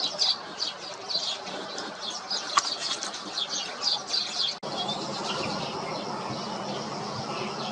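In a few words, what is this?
birds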